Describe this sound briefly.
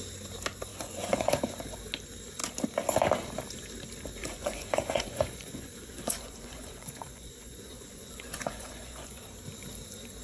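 Kitchen sounds: scattered knocks, clinks and short scrapes of utensils against pots and dishes over a low steady hiss.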